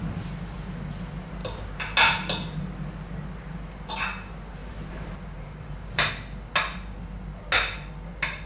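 A metal fork clinking against a saucepan and a ceramic baking dish while scooping out and spreading mashed potato: about eight sharp, irregular clinks, starting about one and a half seconds in.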